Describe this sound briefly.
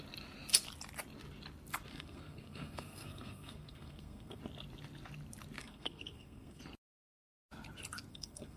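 Close-up chewing and mouth sounds of someone eating curried chicken feet by hand, with scattered sharp clicks and smacks.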